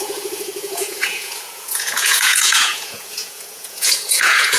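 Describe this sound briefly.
Crackling rustles and snaps of leaves and twigs as a long-tailed macaque shifts about in a tree.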